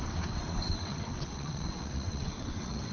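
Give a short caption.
Crickets trilling steadily at a high pitch, over a low rumble.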